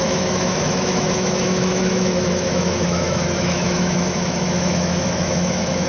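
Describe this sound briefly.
Kubota rice combine harvester's diesel engine running steadily under load as the machine cuts standing rice, an even drone with a steady hum.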